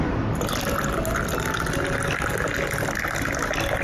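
Liquid poured in a thin stream into a glass tea vessel, a steady splashing trickle that starts about half a second in.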